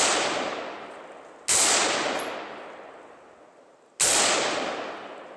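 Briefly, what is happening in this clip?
AR-15 rifle fired semi-automatically.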